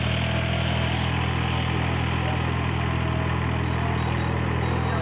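Ride-on rice transplanter's engine running steadily at a constant speed.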